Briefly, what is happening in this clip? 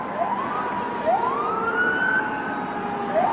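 Fire engine siren wailing, its pitch slowly falling.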